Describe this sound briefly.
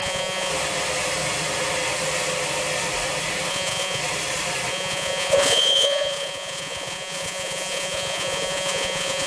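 Bulleid West Country Class steam locomotive standing in steam, giving off a steady hiss.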